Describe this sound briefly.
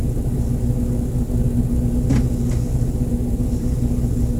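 Steady low hum of a Mercedes-Benz ML's engine idling, heard from inside the cabin.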